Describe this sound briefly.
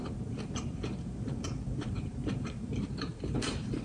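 A person biting and chewing a crispy fried chicken wing, with scattered crunches and wet mouth clicks at a low level.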